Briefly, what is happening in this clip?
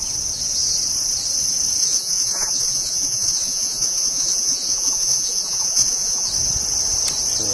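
Steady, high-pitched, unbroken drone of an insect chorus, with a few faint short bird calls behind it.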